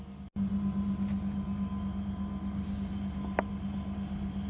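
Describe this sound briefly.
Steady low machine hum with a strong single pitch.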